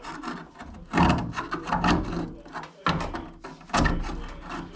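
Irregular scraping and rubbing as a screwdriver works at a washing machine's drain pump and hose, prying out hardened cement debris that clogs the drain. Several louder scrapes come about a second apart.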